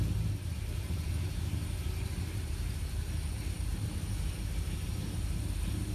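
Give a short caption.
454 big-block Chevy V8 idling steadily through SpinTech Pro Street 6331 mufflers, a deep, even exhaust rumble.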